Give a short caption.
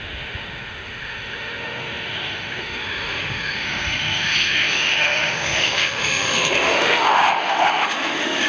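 F-16 fighter's single Pratt & Whitney F100 turbofan on landing approach with the gear down: a high jet whine that climbs a little in pitch as it comes in.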